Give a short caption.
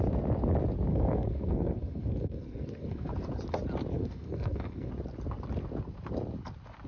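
Footsteps crunching on gravel and rock along a desert trail, under a heavy low rumble on the microphone.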